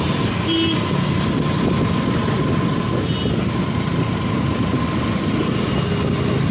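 Motorcycle engine running with road and wind noise while riding in traffic, and a short vehicle horn toot about half a second in.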